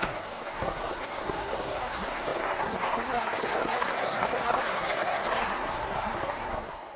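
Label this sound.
stream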